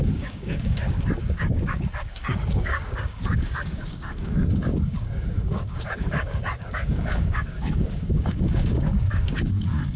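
Podenco hounds yelping in many short, quick, repeated cries, giving tongue as they work a rabbit's scent, over a low rumble.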